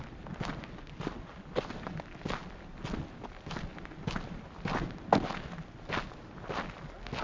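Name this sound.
footsteps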